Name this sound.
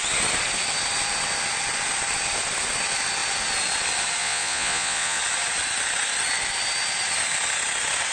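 angle grinder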